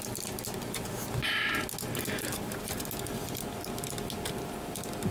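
Plastic parts of a Bandai Master Grade 1/100 Victory Gundam model kit clicking and tapping as they are handled and pressed together by hand: a run of small, irregular clicks.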